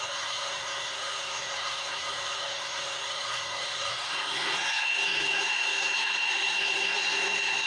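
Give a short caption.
Carbide 3D 1.2 kW air-cooled VFD spindle running free with a steady whine.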